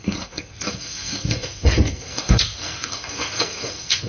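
Wet chewing and lip-smacking of a person eating soft ripe mango, in irregular smacks and clicks.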